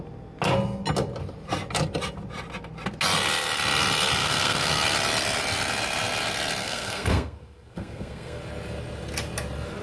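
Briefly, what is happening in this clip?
Clatter and clicks of a ceramic plate being handled and set into a vintage countertop microwave oven.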